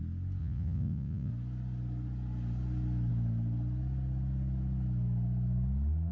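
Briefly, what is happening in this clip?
A UAZ off-roader's engine running under load as it crawls up a muddy slope.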